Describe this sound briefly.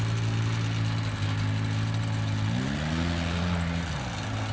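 Off-road vehicle engines running: a steady low engine drone throughout.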